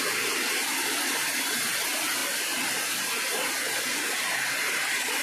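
Steady rush of running water in a limestone cave, cutting off abruptly near the end.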